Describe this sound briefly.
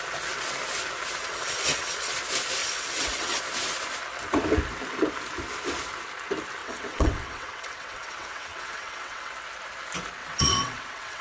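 Sundae stir-fry sizzling steadily in a frying pan, with a few clinks and knocks of a metal spoon and chopsticks against the pan.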